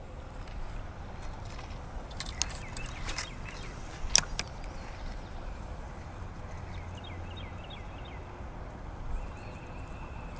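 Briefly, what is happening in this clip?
Creek water swishing around a wading angler.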